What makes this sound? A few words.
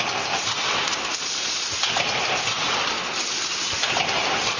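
packaging machine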